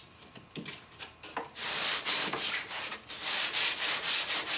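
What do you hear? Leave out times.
Hand sanding the edges of a Lyptus hardwood board with a wooden sanding block loaded with VSM Vitex 120-grit E-weight paper. The block moves in rapid, even back-and-forth strokes, with a few short pauses between runs.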